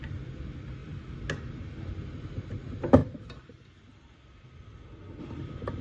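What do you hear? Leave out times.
3D-printed ABS plastic parts being fitted together by hand.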